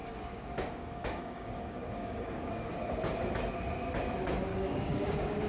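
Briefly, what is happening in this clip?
Sotetsu 8000 series electric train pulling into the platform and braking to a stop.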